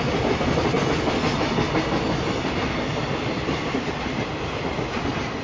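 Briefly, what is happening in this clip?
Container flatcars of a JR Freight container train rolling past close by: a steady rumble of steel wheels with a clickety-clack over the rail joints.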